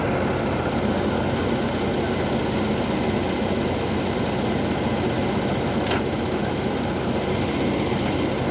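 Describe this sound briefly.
Diesel engine of a combine harvester running steadily.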